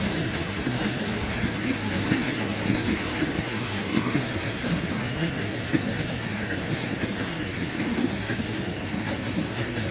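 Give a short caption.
Steady rolling noise of the steel wheels of a long freight train of silo wagons running past on the rails.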